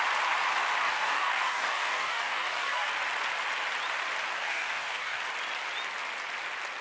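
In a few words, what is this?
applause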